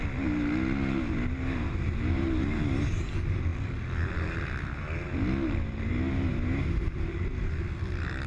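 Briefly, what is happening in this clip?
Honda CRF450 motocross bike's single-cylinder four-stroke engine under hard riding, the revs rising and falling over and over as the rider throttles through corners and shifts.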